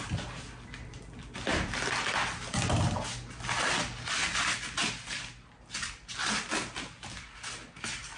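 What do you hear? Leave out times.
Small cardboard gift box and its clear plastic wrapping being handled and pulled open, with irregular crinkling, rustling and tearing.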